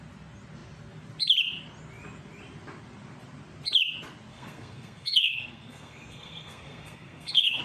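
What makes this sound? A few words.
bulbul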